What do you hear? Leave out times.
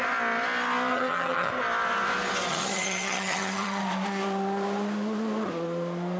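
Rally cars at full throttle on a tarmac stage: first a BMW E30 rally car's engine revs climbing hard through the gears with quick shifts.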